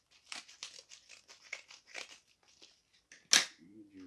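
Scissors snipping through a padded paper mailer, with the envelope crinkling and rustling in short scratchy strokes, then one short, loud rip about three and a half seconds in as it is pulled open.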